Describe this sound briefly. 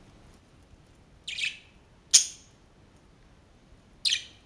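Pet budgerigars chirping: a string of short, sharp calls at irregular intervals, some coming in quick pairs and clusters.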